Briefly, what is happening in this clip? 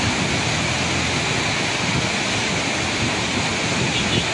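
Steady rush of water from a waterfall in flood, swollen and muddy from days of continuous rain.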